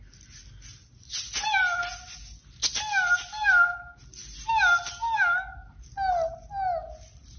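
A woman imitating a tiny kitten: a string of about nine short, high mews, each falling in pitch, mixed with quick rattles of hand shakers shaken like a cat would.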